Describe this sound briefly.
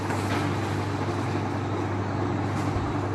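Steady low hum under an even background hiss.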